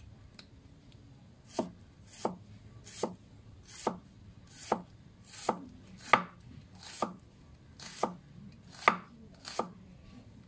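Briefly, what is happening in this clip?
Cleaver slicing a red onion on a thick wooden chopping board.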